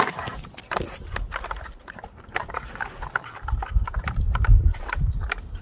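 A dog nosing and licking at a plastic hamburger-shaped treat puzzle toy to get at the snacks inside, making irregular plastic clicks and knocks as the toy's layers shift. A low rumble sounds in the second half.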